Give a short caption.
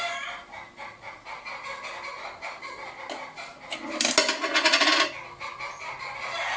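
Chickens clucking and calling throughout.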